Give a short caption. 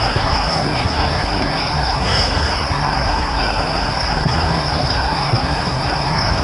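Outdoor field ambience: faint distant voices of children and onlookers over a steady low rumble of wind on the microphone.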